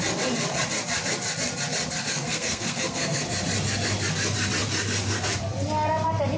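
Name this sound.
scraping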